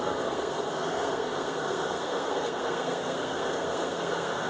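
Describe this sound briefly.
Diesel engine of a heavy wheeled logging machine running steadily.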